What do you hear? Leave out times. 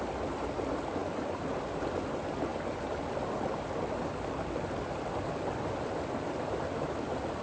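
Stream water rushing and gurgling over rocks, a steady, even flow.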